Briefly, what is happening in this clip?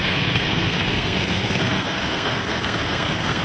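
Steady cockpit noise of a Beechcraft King Air's twin turboprop engines and rushing airflow during a steep, fast descent: a dense, even drone with most of its weight low down.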